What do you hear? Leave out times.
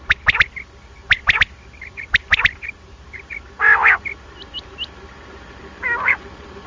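Quail (batair) calling repeatedly.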